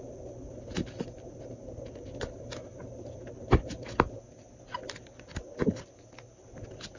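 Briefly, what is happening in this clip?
Glossy slime being worked by hand, giving many faint, irregular clicks and pops.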